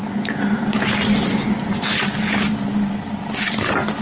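Paper pages of a CD booklet being turned by hand: a few short, soft rustles, the loudest near the end.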